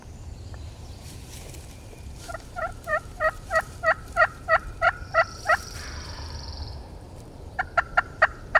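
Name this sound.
turkey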